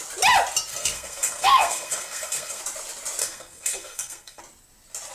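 Metal utensil clinking and scraping against a mixing bowl while egg whites are mixed for meringue, with a brief lull about four and a half seconds in. Two loud, short squeals that rise and fall in pitch come about a second apart near the start.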